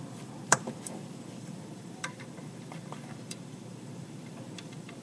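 Plastic Lego bricks clicking as a hand handles them and presses them onto the build: a few scattered sharp clicks, the loudest about half a second in.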